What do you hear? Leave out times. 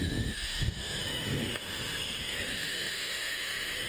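Zipline trolley pulleys running along the steel cable, a faint whine rising slowly in pitch as speed builds, under a steady rush of wind on the microphone.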